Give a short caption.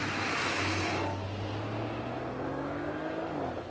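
Porsche 911 Turbo S's twin-turbo flat-six accelerating hard, its pitch climbing through the gears with quick upshifts.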